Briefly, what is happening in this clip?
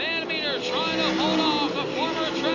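A pack of V8 super late model stock cars racing on an asphalt oval, engine notes rising and falling in waves as cars pass through the turns and down the straights.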